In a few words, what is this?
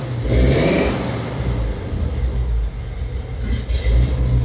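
car engine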